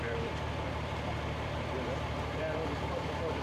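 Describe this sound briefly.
Vehicle engine idling: a steady low drone.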